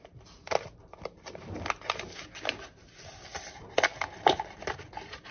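Paper hot-chocolate packet crinkling in the hands as it is handled and torn open, a scatter of sharp crackles and clicks.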